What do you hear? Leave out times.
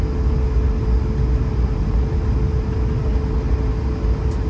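Inside the cabin of an Airbus A220-300 taxiing after landing: its Pratt & Whitney PW1500G geared turbofans run at low power, a steady drone with a constant mid-pitched hum over a deep, even rumble.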